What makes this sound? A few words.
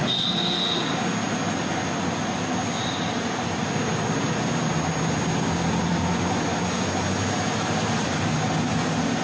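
background noise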